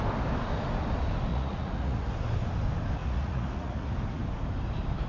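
Steady road traffic noise from cars on the adjacent avenue, an even low rumble with no distinct events.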